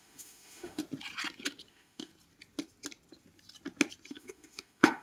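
Handling of a pen tablet in its cardboard box: light rustling, then a string of short clicks and taps, the loudest a sharp knock about four and a half seconds in.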